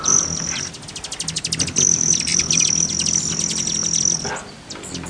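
Hummingbirds flying close by: a high, thin whistling trill, broken about half a second in by a burst of rapid ticking, with a faint low hum swelling underneath.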